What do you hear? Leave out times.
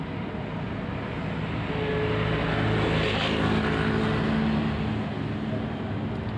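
Road traffic: motor vehicles running past on the road.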